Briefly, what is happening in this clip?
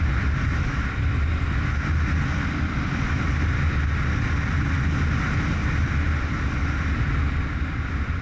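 Honda CBR919RR Fireblade's inline-four engine and wind rush, heard from an onboard camera while the motorcycle is ridden at speed.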